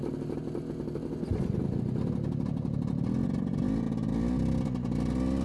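Vintage snowmobile engine running and revving, its pitch rising and falling.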